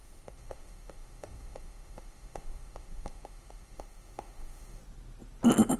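Stylus tip tapping and sliding on a tablet's glass screen during handwriting: faint, irregular clicks a few times a second. About five and a half seconds in there is a short, louder throaty vocal sound in two parts.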